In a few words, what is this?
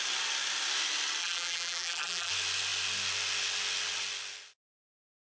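jigsaw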